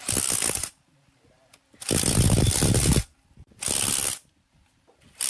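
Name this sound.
mechanical clatter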